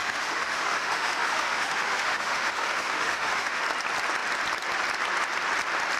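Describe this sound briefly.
Large stadium crowd applauding steadily, a sustained ovation that does not let up.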